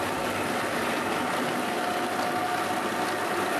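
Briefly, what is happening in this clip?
A 50-litre bowl cutter running steadily, its high-speed knives chopping chicken meat in the turning bowl. A steady whine sits over the machine noise.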